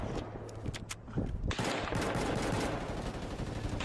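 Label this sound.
gunfire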